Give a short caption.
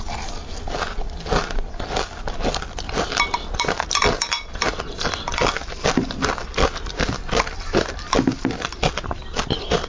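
Close-miked crunching and chewing of matcha-powdered ice, bitten off a spoon: a dense, continuous run of crackly crunches.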